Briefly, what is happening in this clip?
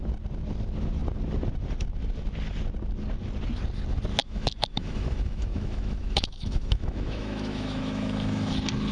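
Boat engine running under wind noise on the microphone.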